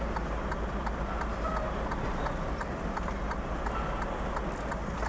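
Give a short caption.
Semi-truck tractor's diesel engine running as it backs under a trailer to couple.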